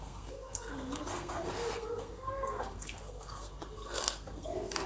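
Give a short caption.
Mouth eating sounds: McDonald's French fries being chewed, with a few sharp wet clicks and smacks at irregular moments.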